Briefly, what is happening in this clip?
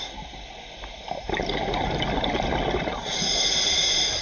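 Diver breathing underwater through a scuba regulator.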